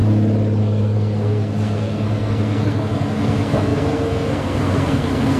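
Engines and exhausts of slow-moving lowered cars running at low revs as they drive past, a steady low drone.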